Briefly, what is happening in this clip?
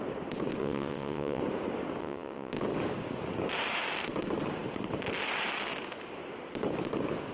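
A 96-shot, 1.2-inch fireworks cake (P7052 'Tsar-Kolokol') firing in quick succession: a steady stream of launch thumps and aerial bursts.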